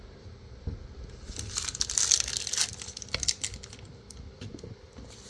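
Thin plastic crinkling under the fingers, starting about one and a half seconds in and lasting about a second and a half, followed by a few scattered clicks.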